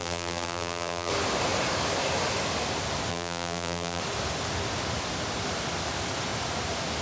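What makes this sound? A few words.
waterfall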